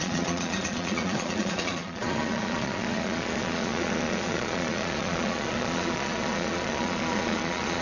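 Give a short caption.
13 hp Honda petrol engine of an ISO 4 insulation-blowing machine starting up and running steadily, driving the machine's carding rotor and blower.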